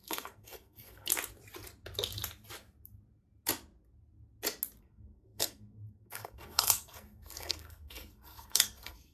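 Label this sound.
slime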